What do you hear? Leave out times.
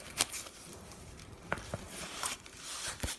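Rustling and crinkling as a blood pressure cuff is handled and fitted around an upper arm, with a few sharp crackles.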